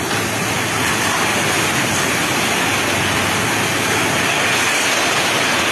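Torrential rain driven by storm-force wind: a loud, steady rushing noise that swells in a stronger gust about five seconds in.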